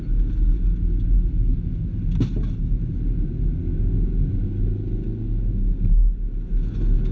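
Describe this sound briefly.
Car engine heard from inside the cabin during a slalom run, its pitch rising and falling repeatedly as the car accelerates and slows between gates. A few sharp knocks are scattered through it.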